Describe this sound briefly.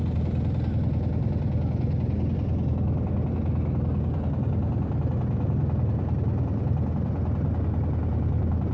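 Engine of a wooden river boat running steadily under way.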